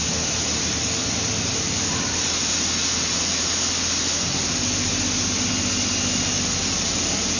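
Steady drone of drilling-rig machinery on an offshore platform's drill floor: a low hum under a strong hiss, with a second faint tone joining about four and a half seconds in.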